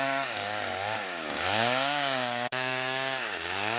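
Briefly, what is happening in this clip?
Husqvarna two-stroke chainsaw ripping a pine log lengthwise into boards, running loud and steady throughout.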